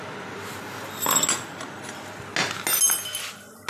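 Metal hand tools clinking several times, sharp clicks with a short ring, the loudest about two and a half seconds in.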